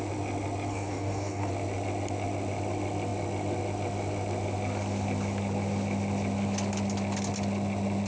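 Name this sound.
hum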